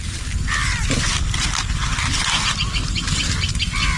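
Birds calling: a run of short, evenly spaced high chirps, about four a second, from about halfway in, with two falling calls and a few sharp clicks over a steady low rumble.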